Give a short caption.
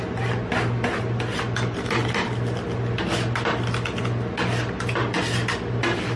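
Steel spatulas chopping and scraping freezing ice cream mix on a metal cold plate.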